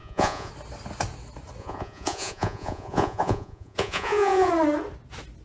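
Cat meowing: one long meow about four seconds in, lasting about a second and falling in pitch, then a shorter call. Before it come scattered light clicks and knocks.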